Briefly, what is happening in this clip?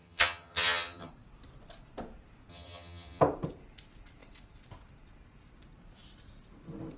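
Teaspoon, mugs and sugar jar clinking and knocking on a desk as coffee with sugar is made: a series of separate clinks.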